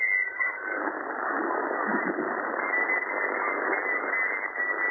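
Yaesu FTDX101MP HF transceiver receiving steady band noise on 80 m single sideband: a hiss and static held within the receiver's narrow audio passband, with no station readable. About a second in, the hiss becomes fuller and lower as the passband is shifted and widened.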